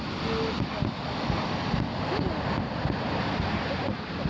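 Fireworks shells bursting over the sea, an irregular run of sharp bangs about two a second, over a steady wash of surf.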